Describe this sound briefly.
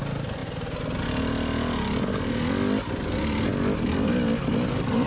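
Husqvarna TE 300i two-stroke enduro motorcycle engine revving up and down continually as it is ridden over rough, rocky single track.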